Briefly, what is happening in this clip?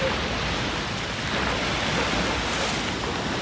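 Small waves breaking and washing up on a sandy shore.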